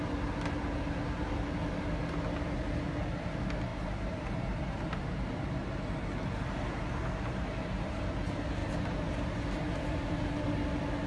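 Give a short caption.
A machine running steadily: a constant hum with one strong steady tone over an even rumble, unchanging throughout.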